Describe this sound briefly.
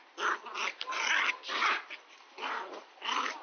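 Two puppies, a Kooikerhondje and a young black dog, growling and yipping while they play-fight, in short sounds that come again and again.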